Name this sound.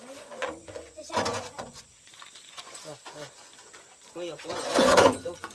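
tyre tools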